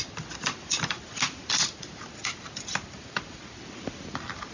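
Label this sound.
hand tool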